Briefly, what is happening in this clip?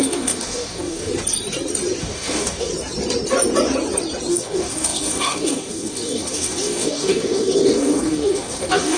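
Afghan domestic pigeons cooing over and over in low, warbling coos.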